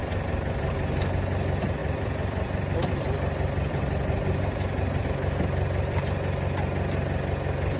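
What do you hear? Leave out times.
Fishing boat's engine idling: a steady low hum.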